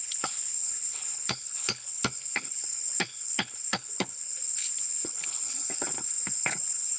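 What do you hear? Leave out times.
Steady high-pitched drone of insects.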